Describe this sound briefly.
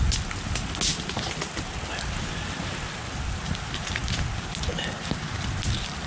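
Wood campfire crackling, with sharp irregular pops throughout.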